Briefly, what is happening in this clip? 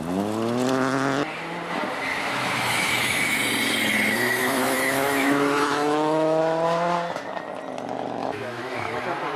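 Rally cars passing one after another at full throttle on a gravel stage, engines revving up and dropping back through gear changes, with gravel spraying. The cuts between cars make the engine sound change suddenly several times.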